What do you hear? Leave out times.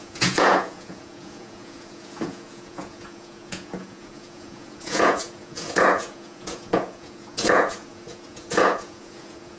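Chef's knife slicing a peeled onion on a plastic cutting board.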